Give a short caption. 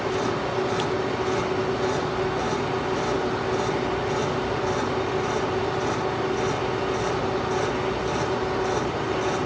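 Brown & Sharpe 3A horizontal mill running a 4-inch helical slab milling cutter at about 100 RPM under power table feed: a steady rasping as the cutter shears a roughing cut off a block of Tyvar 88 plastic.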